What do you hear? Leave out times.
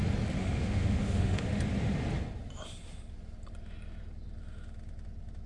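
Steady low hum of a car idling, heard from inside the cabin.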